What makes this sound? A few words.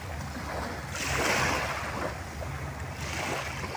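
waves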